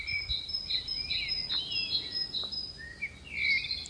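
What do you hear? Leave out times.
Small songbirds singing: quick runs of high chirps and short falling notes.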